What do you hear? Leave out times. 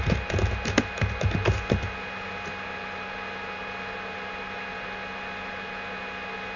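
Steady electrical hum on a voice-chat line.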